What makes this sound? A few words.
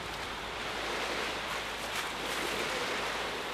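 boat engine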